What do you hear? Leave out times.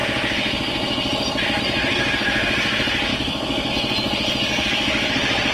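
Sawmill machinery running steadily: a fast, low, engine-like pulsing with the higher hiss of a saw cutting timber that shifts in strength a few times as the wood is fed.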